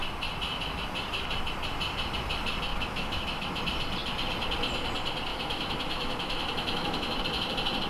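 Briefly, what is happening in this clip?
Small live-steam garden railway locomotive running under steam, its exhaust beating quickly and evenly over a steady hiss as it approaches with its train of coaches.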